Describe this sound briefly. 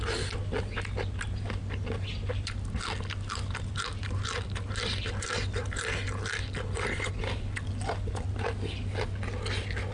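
Close-up eating sounds: crisp bites into raw vegetables and wet chewing of beef larb.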